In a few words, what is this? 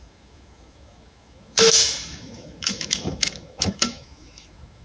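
air rifle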